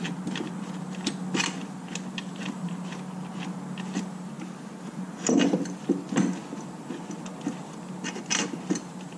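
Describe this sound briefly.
Scattered clicks, taps and light knocks of a part being handled and fitted into place under a watercraft hull, over a steady low hum.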